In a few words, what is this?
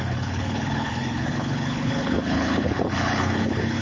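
motorcycle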